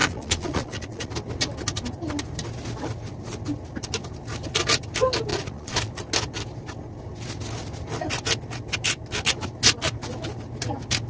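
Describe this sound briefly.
Small scrapes and clicks of a thin stick picking dust out of the slats of a plastic ventilation grille.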